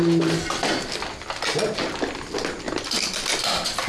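Scattered light clinks and knocks, like metal or glass tapping, with a short low hum from a voice right at the start.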